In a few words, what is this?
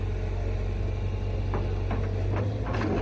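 excavator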